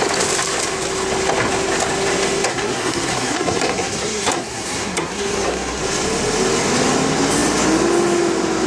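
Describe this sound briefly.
Diesel engine of a Mack front-loader garbage truck revved up to drive the hydraulics, its pitch rising and falling several times as the forks lift the Curotto carry can over the cab and tip it into the hopper.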